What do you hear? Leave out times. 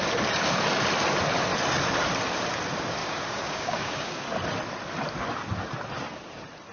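Small Mediterranean waves washing and splashing over a low rocky shelf.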